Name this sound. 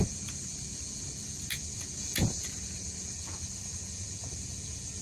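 lighter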